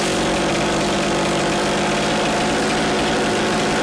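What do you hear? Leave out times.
Chainsaw running hard at high revs with a rough, steady sound.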